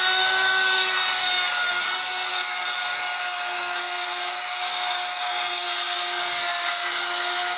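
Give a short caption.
Porter-Cable electric router running at full speed while it cuts a curved groove through a wooden door top, guided round on a trammel: a steady high whine over the noise of the bit chewing wood.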